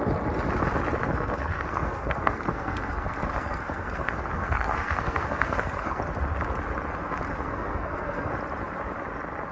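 Wind rushing over the microphone and bicycle tyres rolling on a gravel trail while riding, a steady noise with small scattered ticks; it fades away near the end.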